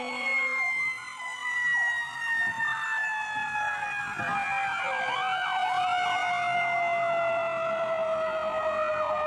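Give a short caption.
Fire engine sirens.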